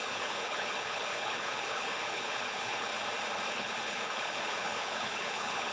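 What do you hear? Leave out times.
Glass electric kettle heating nearly two litres of water: a steady rushing hiss as bubbles rise from the heating plate and collapse. It is not yet at a full boil and has not clicked off.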